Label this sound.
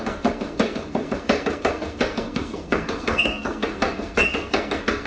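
footsteps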